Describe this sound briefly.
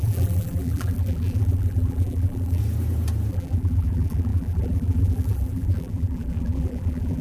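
Off-road vehicle's engine pulling under load up a steep rock climb, a steady low drone.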